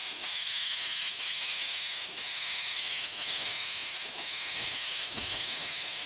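Airbrush with a siphon-feed bottle spraying with the trigger held fully open, making a steady high-pitched hiss of air and spray that swells and fades slightly.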